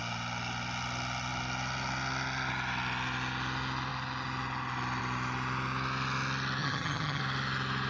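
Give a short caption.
Blue Ford tractor's diesel engine running under heavy load as it hauls an overloaded trailer.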